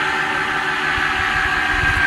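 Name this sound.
paramotor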